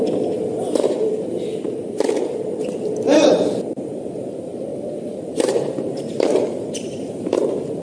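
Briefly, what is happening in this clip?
A tennis ball struck by rackets and bouncing on a hard court.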